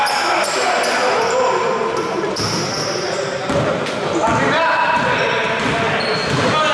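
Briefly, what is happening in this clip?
Basketball bouncing on a hardwood court during live play, with players' voices, echoing in a large gym hall.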